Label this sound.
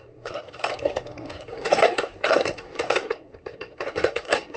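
toy blaster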